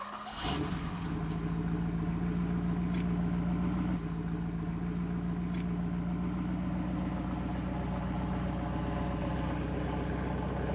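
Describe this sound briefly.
Handheld electric power tool running steadily, spinning a 1979 Triumph Spitfire differential's ring and pinion with a whir of gears. It starts suddenly, and its pitch sags slightly a couple of times as one wheel is slowed by hand, so the spider gears inside the carrier turn and the other wheel speeds up.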